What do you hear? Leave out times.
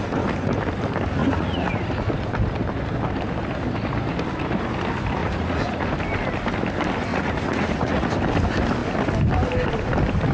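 Many runners' footsteps slapping on asphalt as a pack of half-marathon runners passes, a dense, continuous patter of running shoes, with voices in the background.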